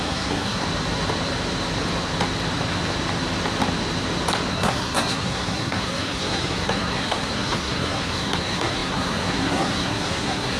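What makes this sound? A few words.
hand tools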